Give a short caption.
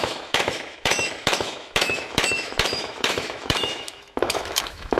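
A shot timer's start beep.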